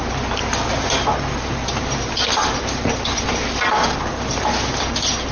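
Hands mixing a dry mixture of chopped nuts, seeds and ground fenugreek in a steel bowl: a faint rustle with a few light clicks, the sharpest about three and a half seconds in.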